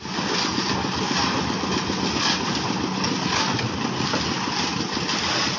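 Engine of a concrete mixer machine with a lift, running steadily with a fast, even beat.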